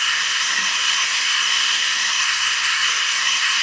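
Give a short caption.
Small metal lathe running steadily while the centre hole of a small gear is opened up to 8 mm, a steady high hiss with faint whining tones.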